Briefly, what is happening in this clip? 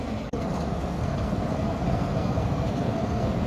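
Remora 1000 DC asphalt cold milling machine running, a loud, steady mechanical din of its diesel engine and cutting drum milling off the road surface.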